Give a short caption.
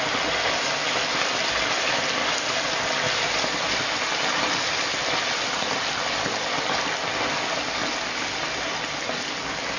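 Toothpick-skewered beef pieces deep-frying in a pan of hot oil: a steady sizzle with bubbling, as the meat goes into the oil and is stirred with chopsticks.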